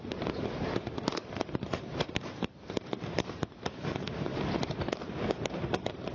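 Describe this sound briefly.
Large aerial fireworks display.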